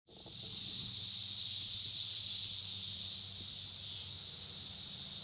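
Chorus of Brood X periodical cicadas: a loud, steady, high-pitched droning hiss that comes in abruptly just after the start and holds unbroken.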